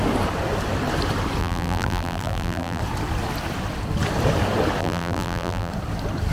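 Waves washing on a sandy beach shore, with wind on the microphone. Surges come about half a second in and again about three and a half seconds in, over a low steady hum.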